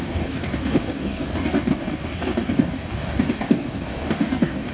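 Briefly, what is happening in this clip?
Empty steel coal hopper cars rolling past in a steady rumble, their wheels clacking over the rail joints without a break.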